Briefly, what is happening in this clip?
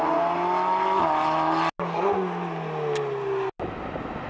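Ferrari Challenge race cars' V8 engines accelerating past, each rising repeatedly in pitch through the gears.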